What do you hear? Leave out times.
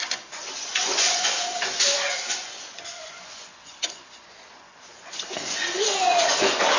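Irregular metallic clinks and clicks of a wrench turning the bolt that holds the clutch onto a Tecumseh engine's shaft.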